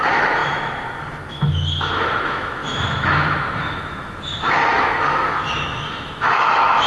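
Squash rally: the ball struck hard five times, about every second and a half, each hit echoing around the enclosed court, the last one loudest. Shoes squeak briefly on the wooden floor between the shots.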